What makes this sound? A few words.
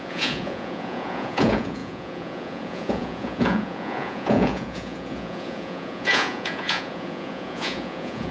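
ATV transmission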